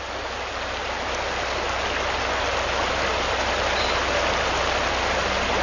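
Shallow river water running over a stony bed, a steady, even rush that swells gradually louder as it fades in from silence.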